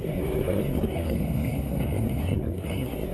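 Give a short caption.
Wind rushing over the microphone of a camera worn by a skier descending fast, mixed with skis sliding over groomed snow.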